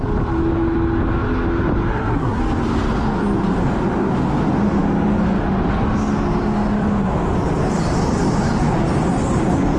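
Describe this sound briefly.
Rental go-kart engine running hard on track, its pitch repeatedly climbing and dropping as the kart accelerates out of corners and slows into them, over a steady rushing noise.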